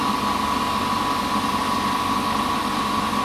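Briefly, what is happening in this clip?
Harder & Steenbeck Infinity CR Plus airbrush spraying paint.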